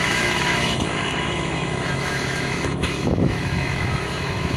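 Vespa scooter engines running steadily as the scooters ride along a rough dirt track. The sound swells briefly a little over three seconds in.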